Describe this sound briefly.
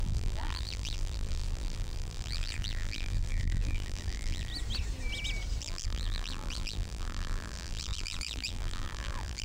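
Birds calling.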